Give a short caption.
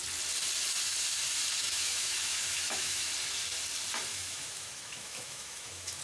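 Kakiage batter of cabbage, carrot, bean sprouts and corn sizzling in hot oil in a frying pan.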